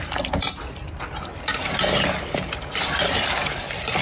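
A metal spoon stirring meat curry as it fries in an enamel pot, knocking and scraping against the pot a few times, the loudest knock just over half a second in. A frying sizzle grows from about two seconds in as the spiced meat is fried down.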